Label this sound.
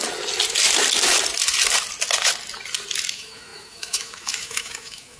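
dry leaves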